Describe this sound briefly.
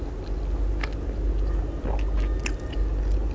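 Close-miked chewing of grilled sausage, with scattered wet mouth clicks and small crunches, over a steady low hum.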